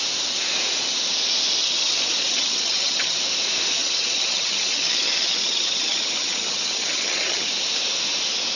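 Steady outdoor background hiss, even throughout, with no distinct sounds standing out.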